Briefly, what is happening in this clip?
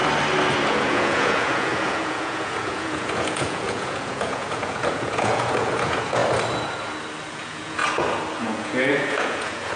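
Scattered clicks and taps of a screwdriver and plastic door-trim parts while screws are taken out of a car's rear door panel.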